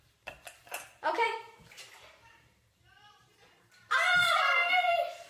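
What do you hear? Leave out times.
Girls' voices: a few short exclamations.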